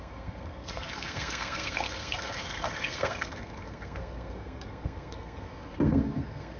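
Blended liquid poured out through a strainer, running for about two and a half seconds, then one loud thud about five and a half seconds in.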